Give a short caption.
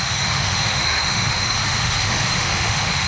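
BAE Hawk T1 jet engines running on the ground, a steady high whine over a low rumble.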